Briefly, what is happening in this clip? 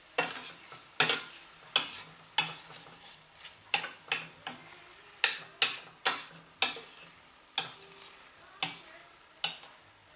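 A metal spoon stirring bananas in a stainless steel skillet on the burner.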